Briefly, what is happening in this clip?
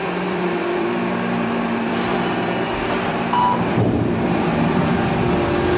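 Steady multi-tone machine hum of an 800-ton stamping press during an automatic die change.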